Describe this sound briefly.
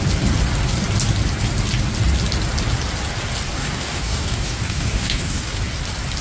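Steady rain falling on surfaces, with fine drop ticks.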